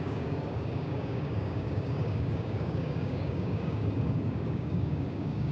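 Model train running along a layout's track close to the microphone: a steady low rumble of wheels and motor.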